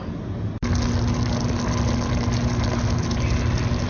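Shrimp cooking in butter in a stainless steel pot: a steady bubbling sizzle that starts abruptly about a second in, with a faint steady low hum under it.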